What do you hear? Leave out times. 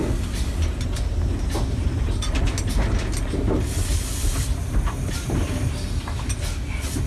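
Steam locomotive running, heard from its cab.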